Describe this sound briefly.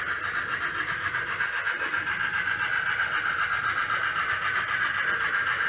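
N scale model Challenger steam locomotive running along the track.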